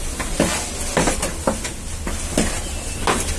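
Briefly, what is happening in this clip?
Footsteps scuffing on stone, about seven uneven steps, the last two loudest.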